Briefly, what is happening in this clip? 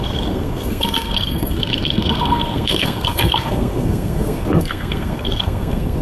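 Mountain bike riding fast down a dirt singletrack, heard from a camera on the handlebars: a steady rumble of tyres and wind with the bike rattling, a few sharp knocks over bumps, and an on-and-off high buzz.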